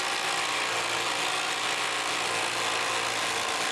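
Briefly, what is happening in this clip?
Two cordless 12-volt impact drivers, one of them a Hilti brushless, hammering together under load as they race to drive fasteners into a wooden board.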